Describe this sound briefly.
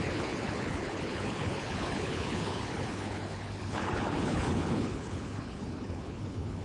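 Sea surf washing up a beach, a steady rush of breaking waves.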